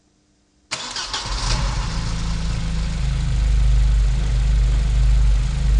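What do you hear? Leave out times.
Hartge-tuned BMW E30 M3 engine starting.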